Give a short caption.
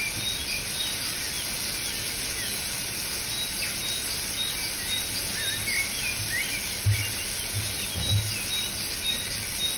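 Background birdsong track of many short bird chirps, over the steady sizzle of a chicken breast frying in butter in a pan.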